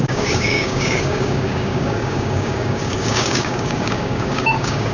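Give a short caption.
Thin plastic shopping bags crinkling and rustling as they are handled at a checkout bagging rack, over a steady low store hum.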